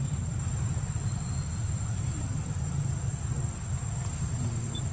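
Insects droning steadily in one unbroken high-pitched tone, over a steady low rumble.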